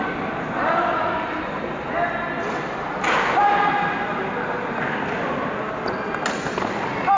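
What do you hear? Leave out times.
Indistinct chatter of many voices echoing in a large sports hall, with a few sharp knocks.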